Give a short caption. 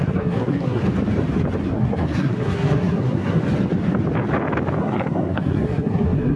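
Wind buffeting the microphone on the deck of a moving ship at sea: a steady, heavy rumbling rush.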